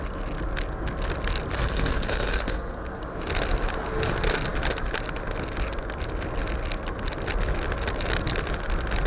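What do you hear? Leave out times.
Car driving on a wet road, heard from inside the cabin: steady tyre and engine noise with a low rumble and a faint slowly drifting hum. Many small rattles and clicks sound over it.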